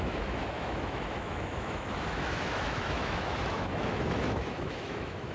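Wind buffeting a phone's microphone on a moving scooter: a loud, even rush with no clear engine note.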